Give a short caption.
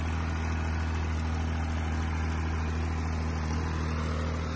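Compact tractor's diesel engine running steadily under load while the trailed air-blast sprayer's blower fan rushes air, a loud even hiss over the engine's low hum.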